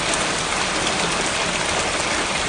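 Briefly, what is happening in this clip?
A steady, even hiss of noise, like rain.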